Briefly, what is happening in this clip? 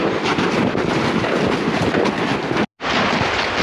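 Footsteps crunching through packed snow, an uneven run of crunches.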